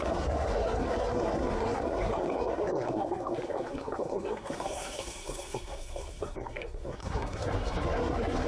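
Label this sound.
water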